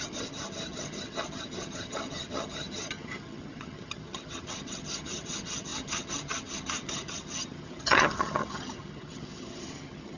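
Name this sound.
hand saw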